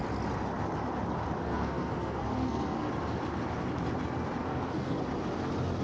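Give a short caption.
Go-kart engine running at racing speed, its pitch rising and falling again and again as it speeds up and slows down.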